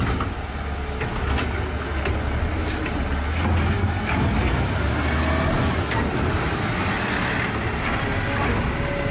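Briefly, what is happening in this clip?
McNeilus automated side-loader garbage truck running while its arm grabs, lifts and dumps wheeled trash carts. A steady engine drone carries a whine from the hydraulics and several bangs and clanks as the carts are shaken out into the hopper and set back down.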